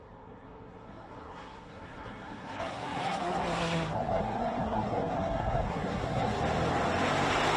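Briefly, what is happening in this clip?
Mercedes-Benz G-Class driving on a paved road: the engine runs with a steady hum over tyre and road noise.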